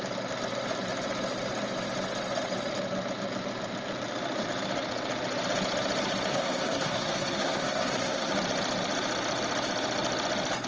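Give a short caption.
Commercial embroidery machine stitching at speed.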